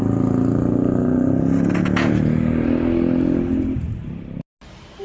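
A vehicle engine running and accelerating, its pitch rising, with a short rattle about two seconds in. The engine sound cuts off abruptly near the end.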